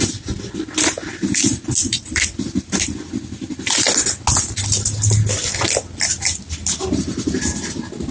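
Foil candy wrapper being crinkled and picked open by hand to get a chocolate piece out: faint, irregular crackles and small tears throughout.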